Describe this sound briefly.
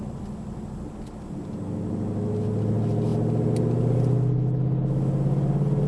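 Car engine and road noise heard from inside the car while driving at about 40 mph.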